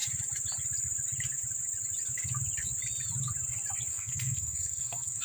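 Insects trilling steadily in one continuous high-pitched drone, with two sharp clicks, one just after the start and one about four seconds in.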